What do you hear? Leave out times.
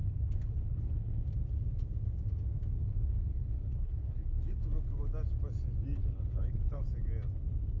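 Car driving along an unpaved dirt road: a steady low rumble of engine and tyres, with scattered small clicks.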